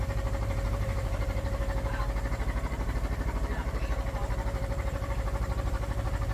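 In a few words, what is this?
boat engine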